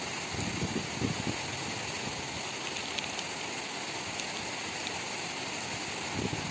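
Fast, muddy river rushing with a steady hiss, with two short low rumbles, about half a second in and near the end.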